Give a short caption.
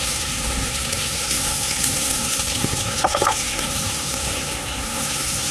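Sliced chillies and garlic sizzling in hot oil in a cast-iron pan over a wood fire.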